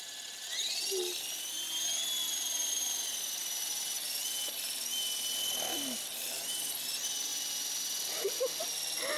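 Small electric coaxial RC helicopter spooling up about half a second in, its whine rising in pitch as it lifts off, then running steadily in flight with the pitch dipping and recovering as the throttle changes. Two brief sharp clicks near the end.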